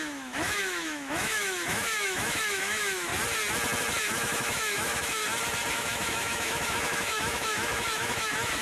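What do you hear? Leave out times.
Honda CBR600F4i inline-four engine revved hard through an aftermarket slip-on muffler.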